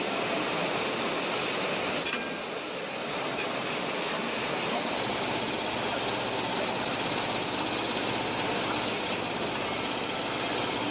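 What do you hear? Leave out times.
Machinery running steadily with a dense, continuous noise.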